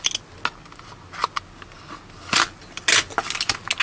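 Scattered sharp clicks and snips from scissors cutting tape and a plastic toy capsule being handled, the loudest a little over halfway through and again about three seconds in.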